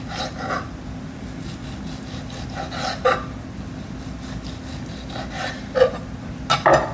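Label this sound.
kitchen knife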